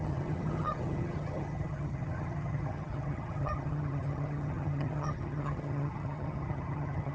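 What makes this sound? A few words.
goose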